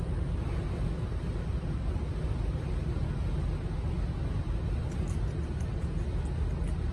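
Road noise inside a car's cabin at highway speed: a steady low rumble of tyres and engine.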